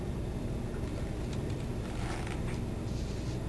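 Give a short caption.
Steady low rumble with a few faint clicks and rustles scattered through it.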